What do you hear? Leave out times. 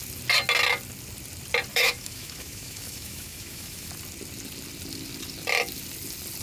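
A metal spoon scraping across a ridged grill pan in about ten short strokes, spreading melting fat that sizzles steadily on the hot pan.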